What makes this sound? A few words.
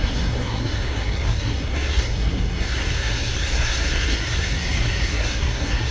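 diesel locomotive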